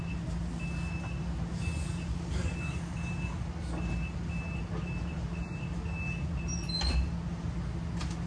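SNCF Avanto tram-train's door warning: a high beep repeating about twice a second for about seven seconds, then stopping, with a loud thud about half a second later as the doors shut. Under it runs the steady low hum of the stationary tram-train.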